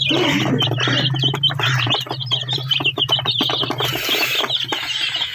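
A brooder full of young chicks peeping: a dense, continuous chorus of short, high cheeps, over a steady low hum.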